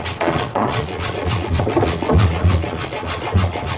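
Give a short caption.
Block plane shaving the edge of a solid-wood skirt to bring it flush with the plywood case side: a run of short, irregular scraping strokes.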